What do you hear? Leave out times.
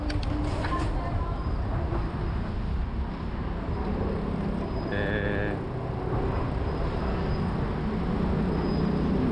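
City street traffic heard from a moving bicycle: a steady low rumble of motor vehicles and road noise.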